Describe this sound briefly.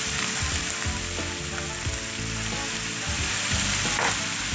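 Shell-on shrimp frying in butter and oil with a steady sizzle, stirred and tossed with two wooden spatulas. A few sharp knocks come from the spatulas striking the pan.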